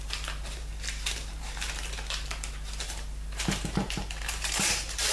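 Paper crinkling and rustling as a small wrapped package is unwrapped by hand, with a cluster of louder crackles near the end.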